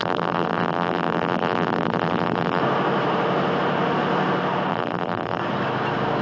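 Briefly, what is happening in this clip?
Steady engine and road noise heard inside a truck's cab at highway speed.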